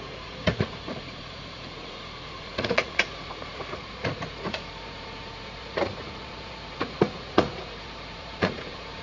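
Mercedes-Benz SL 500 (R129) electro-hydraulic soft top opening: a string of sharp clicks and clunks from the latches and folding mechanism over a faint steady whine of the hydraulic pump. The car's V8 idles underneath as a low hum.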